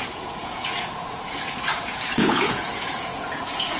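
Light scattered clicks, then about two and a half seconds in a single water splash as a hooked carp thrashes at the surface of the pool while it is reeled in.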